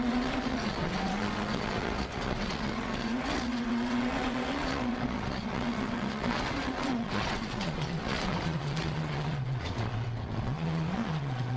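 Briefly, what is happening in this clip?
Škoda Fabia S2000 rally car's 2.0-litre four-cylinder engine running hard through the gears, heard from inside the cabin.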